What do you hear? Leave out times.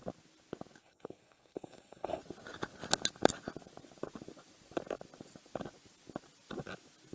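Handling noise from a body-worn action camera while walking: irregular thumps, scrapes and rustles of the casing rubbing against clothing. The noise grows denser and louder.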